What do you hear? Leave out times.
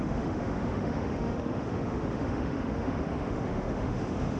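The 2000 hp gas turbine of a 23-foot Outlaw Eagle river-racing jet boat running hard at racing speed, heard from inside the cockpit: a steady, loud turbine rush with a high whine that gently rises and falls, mixed with water and wind noise.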